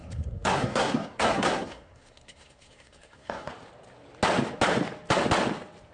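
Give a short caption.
Semi-automatic pistol firing a fast course of fire.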